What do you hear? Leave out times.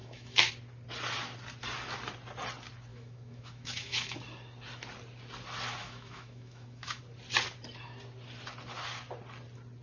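Gloved hands scraping and rustling through potting soil in a large plastic pot, an irregular series of gritty scuffs with a few sharper knocks. A steady low hum runs underneath.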